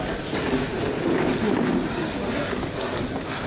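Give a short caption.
Untranscribed voices of spectators and coaches shouting in a large, echoing sports hall during a boxing bout.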